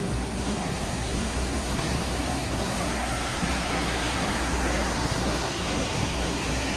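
Steady rushing of river water spilling over a low weir, mixed with a low rumble of traffic, the hiss growing a little stronger in the middle.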